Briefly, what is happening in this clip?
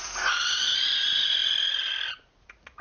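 Barn owl giving its food-begging call: two long hissing calls.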